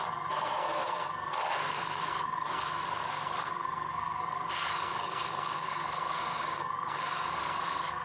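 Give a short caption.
Airbrush hissing as it sprays paint, in bursts that stop and start again many times as the trigger is released and pressed, over a cheap AS186 airbrush compressor running steadily. The compressor gives a constant whine and a rapid low chug, likened to a Model T Ford.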